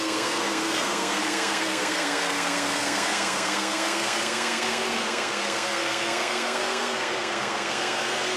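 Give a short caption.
A modified pulling pickup's engine at full throttle, dragging a weight-transfer sled down the track, loud with its pitch wavering.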